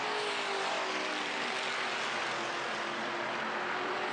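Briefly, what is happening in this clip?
Dirt-track race cars' engines running at racing speed, a loud steady drone that swells and fades several times as the cars pass by on each lap.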